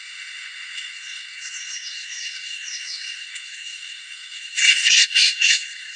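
Small ground-feeding songbirds chirping: several short, high, falling chirps in quick little groups, then a few loud wing flaps as a bird flutters up off scattered birdseed about five seconds in.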